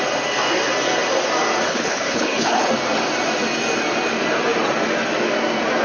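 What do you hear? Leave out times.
Wood lathes running while turners cut spinning wood with hand gouges, over a steady background of voices.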